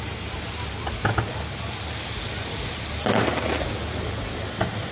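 Distant fireworks going off: two faint pops, then a loud double bang about three seconds in, and two smaller bangs near the end.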